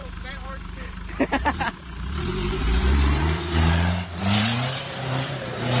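Mitsubishi Delica L400 Space Gear van's engine idling low, then from about two seconds in revving up in several rising surges under load as the van climbs a steep dirt hump in low gear.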